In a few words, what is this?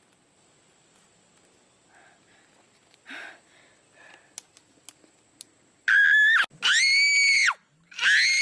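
scream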